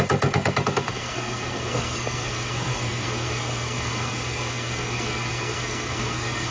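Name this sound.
tap-down tool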